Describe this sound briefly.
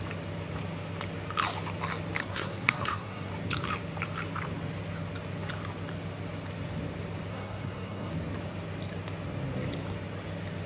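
Close-miked eating of chicken satay.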